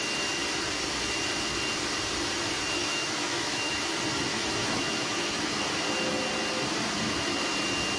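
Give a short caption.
Kärcher electric pressure washer running steadily, its motor and pump giving a thin high whine over the hiss of the water jet spraying the motorcycle to rinse off the shampoo.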